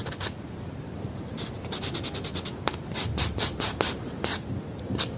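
Four-sided nail buffer block rubbing across a fingernail in short, quick, faint scratching strokes, a few at first and then a rapid run in the second half. The nail surface is being roughened so the gel will grip.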